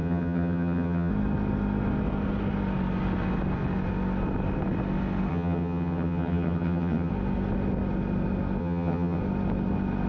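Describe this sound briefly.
Polaris General XP4 side-by-side's twin-cylinder engine running steadily under way.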